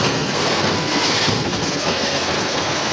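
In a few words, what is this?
freight train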